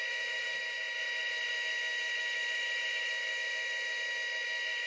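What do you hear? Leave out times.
Bandsaw running with a steady whine as its blade cuts thick wood into letter shapes.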